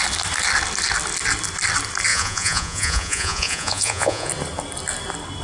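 A cat chewing and biting into a sausage baked in pastry, making many quick crunchy clicks that come thick and fast for about three seconds, then thin out to scattered chews.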